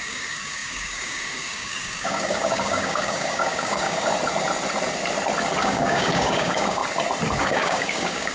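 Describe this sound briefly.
Lamb chops in a watery masala bubbling on the boil in an open aluminium pressure cooker while a wooden spoon stirs them, with occasional scrapes against the pot; the water is being cooked off.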